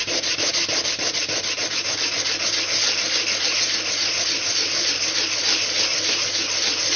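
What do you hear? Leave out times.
Very fine automotive sandpaper rubbed in rapid back-and-forth strokes over a hardened lacquer panel. This is a first sanding pass through the layers of lacquer to bring up the eggshell inlay beneath.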